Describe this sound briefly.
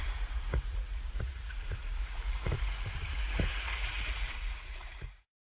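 Wind rumbling on an action camera's microphone over small waves washing on a sandy shore, with a few faint light knocks.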